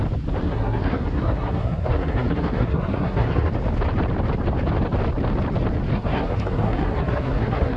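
Water taxi running at speed, heard from inside its cabin: a steady drone of the boat's engine mixed with rushing water and wind.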